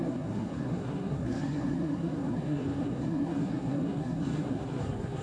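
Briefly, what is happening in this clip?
Steady rumble inside an Intercités passenger train.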